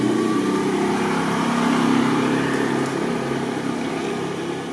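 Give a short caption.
A motor vehicle's engine running as it passes.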